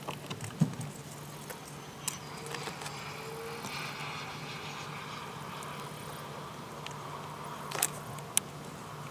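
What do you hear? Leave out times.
Work sounds from taking a car's door trim panel off with a cordless drill-driver and hand tools: scattered clicks, rattles and short knocks of the driver, screws and plastic trim over a steady low hum.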